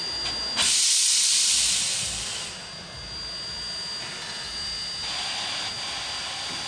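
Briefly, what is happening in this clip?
Everett Railroad No. 11, a 2-6-0 Mogul steam locomotive, letting off steam.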